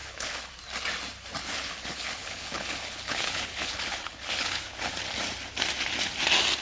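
Footsteps crunching through dry fallen leaves and undergrowth, an irregular rustling crackle that grows louder near the end as the walkers come close.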